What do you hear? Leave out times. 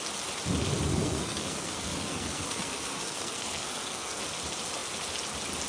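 Steady rain.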